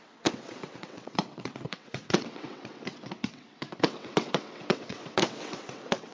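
Fireworks going off in quick, irregular succession: many sharp bangs and pops, several a second, over a crackling hiss. A short lull comes just after the start.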